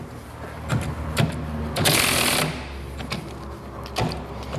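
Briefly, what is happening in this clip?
A power driver turning the scissor jack's screw to raise the scooter's frame off the engine.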